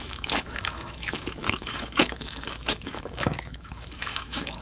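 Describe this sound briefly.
A person eating spicy noodles close to the microphone: continuous wet chewing and mouth sounds.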